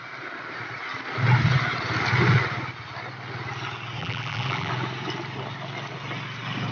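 Motorcycle engine running as the bike rides along a wet road in heavy rain, over a steady hiss of rain and tyres on water. The engine hum swells about one and a half seconds in, then settles to a steady drone.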